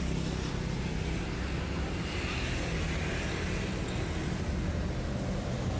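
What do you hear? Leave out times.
Road traffic going by: a steady low rumble, with passing vehicles swelling up and fading several times.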